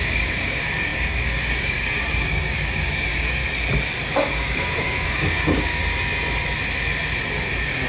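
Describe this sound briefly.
Foredom flex-shaft rotary tool running with a steady high whine as a polishing wheel works a gold pendant.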